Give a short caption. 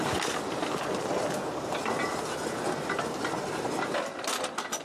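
Rusty steel bridge beam being shifted on a concrete pier.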